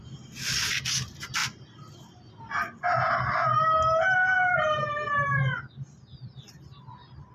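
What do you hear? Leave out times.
Hands scraping and pushing dry soil into a clay pot, with scattered knocks and crunches.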